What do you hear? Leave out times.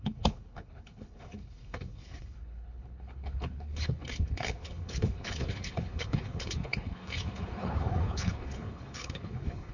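Small metal clicks, clinks and scrapes of hand tools and fittings being handled while a car horn is worked on behind the wheel arch.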